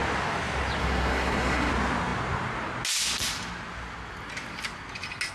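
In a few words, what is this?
air rifle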